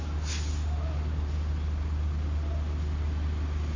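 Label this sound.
bus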